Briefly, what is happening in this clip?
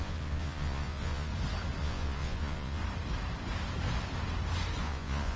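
Freight train of autorack cars rolling past close by: a steady, loud, deep rumble of steel wheels on rail that keeps on without a break.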